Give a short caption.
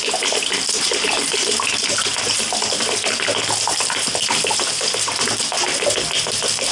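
Water splashing and gurgling out of the bunghole of a new 100-litre oak wine barrel as the barrel is tipped to empty it, draining the water used to swell the staves tight.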